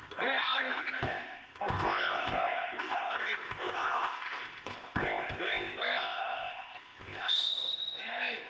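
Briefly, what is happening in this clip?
A basketball bouncing on a gym floor amid many voices and shouts.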